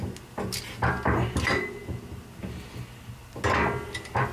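Steel parts clinking and knocking as a Ford tractor pinion gear with its new bearing is turned over by hand and set on steel press plates: a handful of sharp metallic knocks, one ringing briefly about one and a half seconds in, the loudest one about three and a half seconds in.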